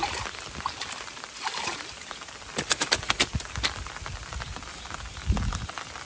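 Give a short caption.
Hooked fish splashing and thrashing at the surface of a pond as it is pulled in on a rod and line, over light rain pattering on the water.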